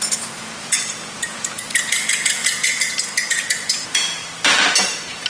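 A metal fork beating a raw egg in a ceramic plate: scattered taps at first, then a fast run of clinks with a light ringing from the plate. Near the end comes a brief, louder thump.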